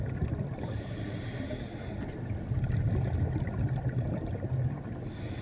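Scuba regulator breathing heard underwater: a hiss about half a second in and again near the end, with a low bubbling rumble between.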